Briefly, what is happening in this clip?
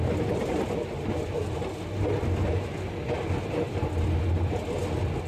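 Inside the cab of a ZCU-30 diesel-electric locomotive on the move: a steady low engine drone that swells and eases, with the rumble of the wheels on the track.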